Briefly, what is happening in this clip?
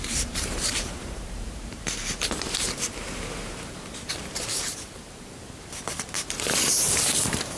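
Close-miked soft rustling and brushing as a cloth tape measure is handled and laid along a bare back by fingertips, in irregular strokes with an occasional small tick.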